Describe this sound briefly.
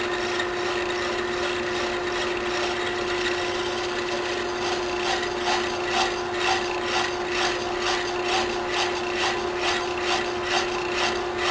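Small metal lathe running with a steady hum while a hand-held saw blade is worked back and forth against the spinning workpiece, parting off a ring for a pen center band.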